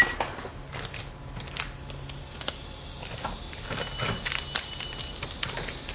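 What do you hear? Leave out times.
Plastic lure packaging crinkling and clicking as packages are handled and taken off a pegboard hook.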